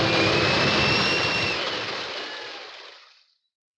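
An orchestra's last held note stops just after the start, leaving studio-audience applause on an old radio broadcast recording. The applause fades out to silence about three and a half seconds in.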